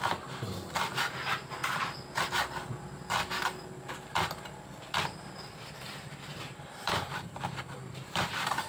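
Cleaver chopping bird's eye chilies on a cutting board: irregular sharp knocks of the blade striking the board, one or two a second, some in quick pairs, with a short pause midway.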